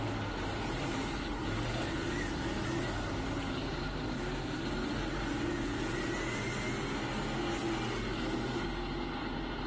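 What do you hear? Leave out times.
Dirt track race car's V8 engine running, heard from inside the cockpit as a loud, steady drone with little rise or fall.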